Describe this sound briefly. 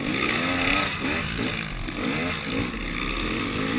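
KTM 300 XC two-stroke dirt bike engine revving up and down as it rides a slippery trail.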